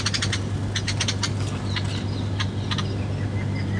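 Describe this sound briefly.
House sparrows chirping around a ground feeding dish.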